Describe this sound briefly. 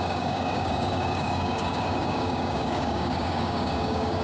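Märklin gauge 1 V-100 model diesel locomotive and freight wagons rolling along a garden track: a steady hum of the motor and the wheels on the rails.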